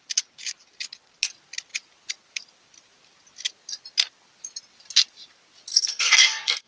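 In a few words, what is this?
knife peeling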